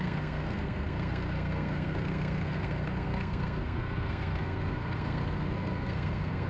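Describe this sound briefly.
Longtail mud motor's Predator 420cc single-cylinder four-stroke engine running steadily under way.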